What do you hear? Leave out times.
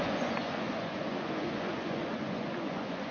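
Steady rushing noise of ocean surf.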